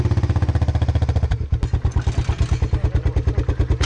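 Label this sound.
quad bike engine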